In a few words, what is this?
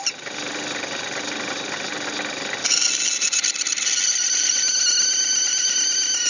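lathe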